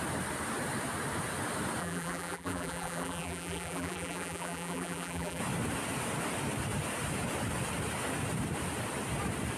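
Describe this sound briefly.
Large waterfall plunging onto rocks: a loud, steady rush of falling water and spray, with gusts of wind buffeting the microphone.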